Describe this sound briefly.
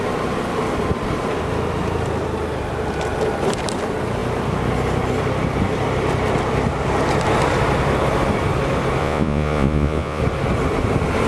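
Honda Dio scooter's single-cylinder engine running under way, its pitch rising and falling with speed, with wind on the microphone.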